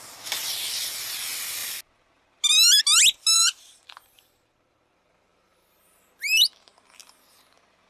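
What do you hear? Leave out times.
Car tyre crushing a series of objects.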